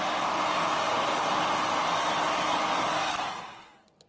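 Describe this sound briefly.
Heat gun blowing, a loud steady rush of hot air with a low fan hum, heating the phone's cracked screen to soften its adhesive.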